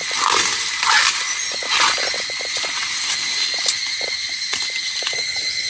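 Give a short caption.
Corn plants rustling as ears are picked by hand.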